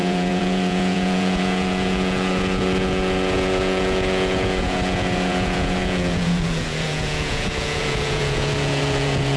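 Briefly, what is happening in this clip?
Yamaha 9.9-horsepower outboard motor running steadily.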